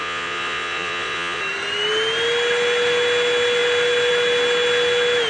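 Anko cordless handheld vacuum's motor running freely in the air: a steady high whine that steps up in pitch and loudness about one and a half seconds in, then winds down with a falling pitch just before the end.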